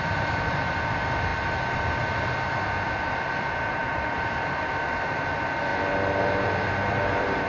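Dassault Falcon 7X's three turbofan engines at takeoff thrust, a steady jet roar with a low rumble and a faint high steady whine, as the jet lifts off and climbs away.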